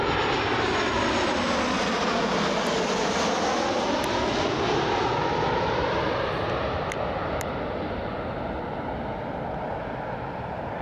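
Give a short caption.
Boeing 737 turbofan engines on final approach, gear down, passing low overhead.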